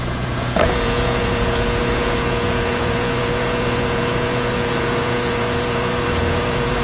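A single sharp click about half a second in, after which a steady mid-pitched electrical hum sets in and holds, over a low background hum.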